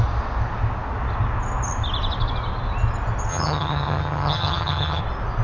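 Outdoor ambience: a steady low rumble with a few short bird chirps and trills between about one and a half and four and a half seconds in.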